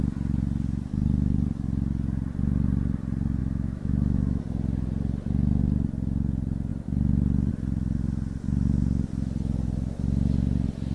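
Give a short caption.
Domestic cat purring close to the microphone.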